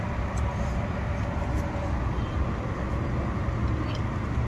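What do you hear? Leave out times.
Steady low background rumble with a few faint clicks.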